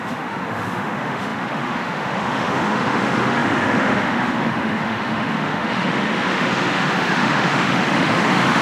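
Steady road-traffic noise from a city street, a continuous hum of passing vehicles that grows gradually louder.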